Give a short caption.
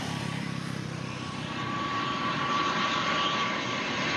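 ATR twin-turboprop airliner's engines and propellers on a low approach and landing: a steady drone with a whine that slides a little lower in pitch as the plane passes.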